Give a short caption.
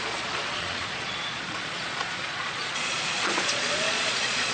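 Stir-frying in a wok over a high gas flame.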